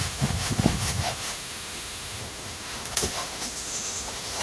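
Dead wooden poles being handled: a cluster of knocks and scrapes as a pole is pulled from a snowy pile of dead logs, then one sharp knock a little after three seconds in and a few light taps near the end.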